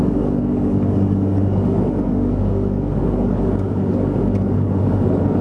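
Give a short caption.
An Antonov An-22's four Kuznetsov NK-12 turboprops with contra-rotating propellers, heard inside the cockpit: a loud, steady drone with a low hum held at several fixed pitches.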